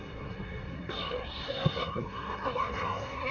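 Voices of nearby spectators talking, getting busier about halfway through, with one sharp knock of a football being kicked about one and a half seconds in.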